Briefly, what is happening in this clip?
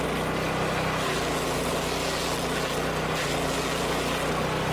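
Power King stump grinder running steadily as it grinds an ash stump.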